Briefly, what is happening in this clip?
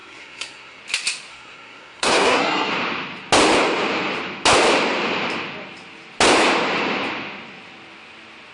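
Six pistol shots at irregular intervals, each ringing out with a long echo off the walls of an indoor firing range.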